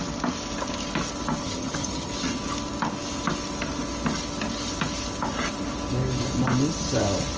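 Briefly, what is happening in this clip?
Julienned carrots sizzling in oil in a nonstick frying pan while a wooden spatula stirs them.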